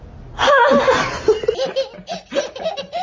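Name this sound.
laughter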